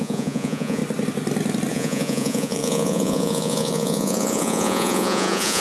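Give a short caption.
Touring motorcycle engine running loud at close range with a pulsing rumble.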